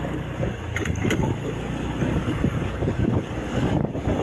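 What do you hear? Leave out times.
Motor scooter engine running at low riding speed, a steady low hum.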